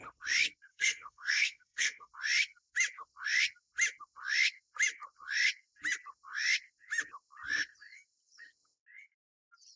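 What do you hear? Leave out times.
Taiwan bamboo partridge calling.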